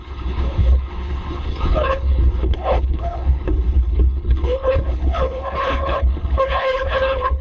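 Bicycle ride down a rough, muddy descent: a heavy low rumble of wind and ride on the microphone with scattered rattles and knocks. From about one and a half seconds in, the brakes squeal several times in held, wavering tones.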